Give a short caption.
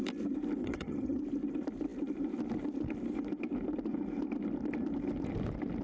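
Mountain bike ridden fast over a rough, muddy dirt trail, heard from a camera mounted on the bike: a steady rush of wind on the microphone and tyre rumble, with frequent knocks and rattles as the bike hits bumps.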